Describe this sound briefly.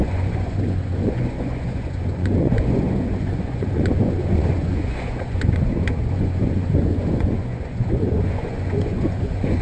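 Yamaha 70 hp outboard motor running steadily at trolling speed, about 1,200 RPM, a low even hum, with wind rumbling on the microphone.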